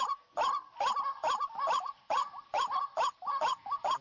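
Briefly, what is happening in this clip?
White-breasted waterhen (ruak-ruak) calls played as a bird-trapping lure.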